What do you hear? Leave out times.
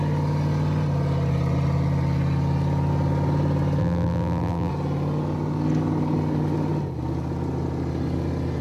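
Engine of a Toyota LandCruiser 80 Series winch truck running at a held, steady speed, its pitch stepping up or down abruptly a few times.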